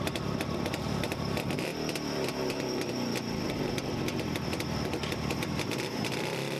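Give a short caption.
Jawa 360 motorcycle's twin-cylinder two-stroke engine idling steadily.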